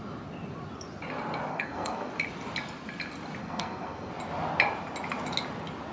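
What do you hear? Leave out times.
Hot water poured in a thin stream from a gooseneck kettle onto a drip-bag coffee filter, with coffee dripping and trickling into a glass server below.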